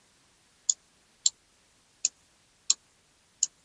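Computer mouse clicking: six short, sharp single clicks, about three quarters of a second apart, as unit cubes are placed one by one on screen.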